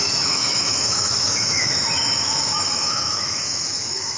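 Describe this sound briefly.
Steady, high-pitched chorus of forest insects, with short scattered chirps lower in pitch beneath it.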